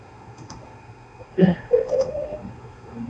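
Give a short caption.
Computer mouse clicks, several quick pairs of small clicks, while a screen share is being set up.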